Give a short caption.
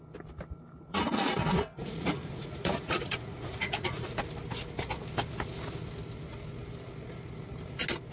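Broth boiling in a stainless steel pot while a wooden spoon stirs it, with irregular sloshing, scraping and knocks against the pot.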